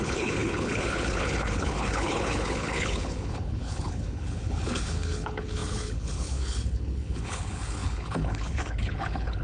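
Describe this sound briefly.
Liquid trickling and splashing as it is poured from a bucket through a funnel strainer into a spray drone's tank.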